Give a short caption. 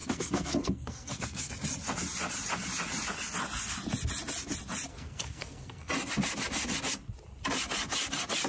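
A scrubbing sponge rubbed hard back and forth over a wet, soapy plastic center console from a 1987 Monte Carlo SS.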